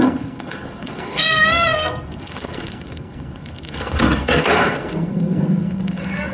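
Domestic cat meowing: a short rising call at the start, a long wavering meow about one and a half seconds in, and a shorter one near the end. Around four seconds in, the loudest part, a door handle and latch clack and the door swings open.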